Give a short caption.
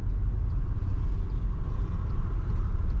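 Car driving on a city road: a steady low rumble of engine and tyre noise, with no break.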